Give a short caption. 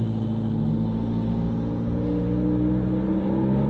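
A car engine running steadily at low revs.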